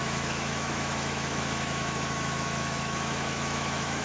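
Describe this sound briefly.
Kohler lawn mower engine running steadily.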